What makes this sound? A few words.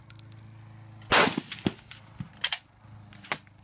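rifle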